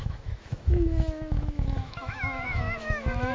Thorncombe Woods, Dorset, UK - Crunchy footsteps
Children from Dorset Forest School walk through the woods pretending they are animals and record their footsteps on the leaves and twigs along the path.
Sounds in Nature workshop run by Gabrielle Fry. Recorded using an H4N Zoom recorder and Rode NTG2 microphone.
Dorchester, Dorset, UK, 6 August 2015, 12:00